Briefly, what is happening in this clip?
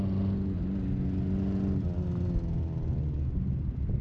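Volkswagen-powered sand rail's engine running under a novice driver's foot, its revs climbing and falling several times.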